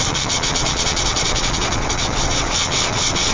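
Drawing tool rubbing on paper in quick back-and-forth shading strokes: a steady scratchy rasp pulsing several times a second.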